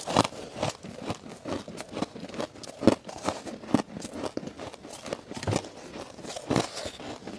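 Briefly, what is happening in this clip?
Chest-freezer frost being bitten and chewed.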